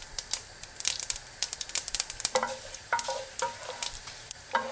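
Dried red chillies, mustard seeds and fenugreek sizzling in hot coconut oil in a clay pot, with many sharp little pops and crackles. A wooden spatula stirs them, scraping the pot in a few short strokes in the second half.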